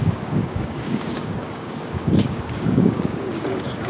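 A pigeon cooing low, about five coos, the strongest two in the second half, with a few faint high chirps.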